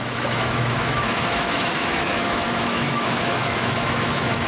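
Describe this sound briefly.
Steady rushing background noise of a marine fish farm's holding and packing area, from water circulating through tanks and equipment, with a faint steady hum.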